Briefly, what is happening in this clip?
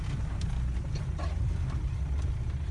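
Off-road vehicle's engine running with a steady low rumble, heard from inside the cab while crawling through brush, with scattered faint clicks and knocks.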